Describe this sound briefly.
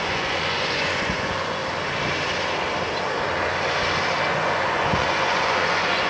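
John Deere 8345R tractor's diesel engine running steadily under load while pulling an S-tine field cultivator through the soil: an even drone with a low, constant hum.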